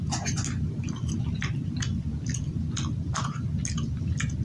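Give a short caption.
A man chewing a mouthful of boneless ribeye steak, with many small irregular mouth clicks over a steady low hum.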